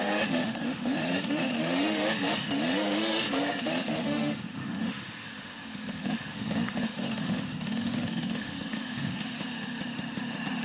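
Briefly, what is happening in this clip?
KTM 300 XC-W two-stroke dirt bike engine running under throttle, its pitch rising and falling as the rider works the throttle.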